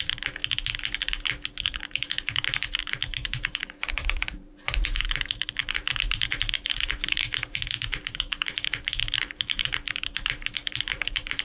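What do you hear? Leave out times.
Typing on a Bakeneko60 mechanical keyboard with lubed Thic Thock Marshmallow linear switches, an aluminum plate, GMK keycaps and no foam.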